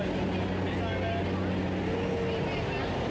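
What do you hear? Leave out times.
Light propeller plane's engine and rushing air heard inside the cabin: a loud, steady drone with a low hum.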